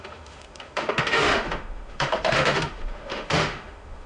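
Plastic toy blasters knocking and scraping as they are pushed into a microwave oven. Then the microwave door shuts with one sharp clack near the end.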